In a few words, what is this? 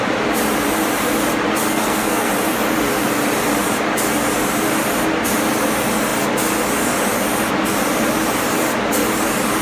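spray gun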